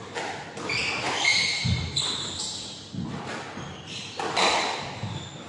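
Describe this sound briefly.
Squash rally.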